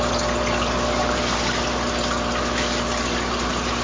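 Water running from a drip-acclimation tube into a glass vase as a steady trickling stream, far too fast to be drips. A steady low hum lies underneath.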